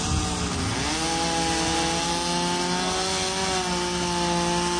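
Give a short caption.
Chainsaw running throughout, its pitch repeatedly rising and falling as it revs and bogs while cutting into a pine tree.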